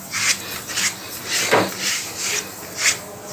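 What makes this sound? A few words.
cat brushing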